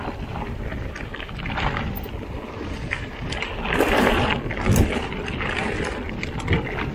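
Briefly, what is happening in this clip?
Mountain bike riding over a rough dirt and leaf-covered trail: steady wind rumble on the microphone and tyre noise.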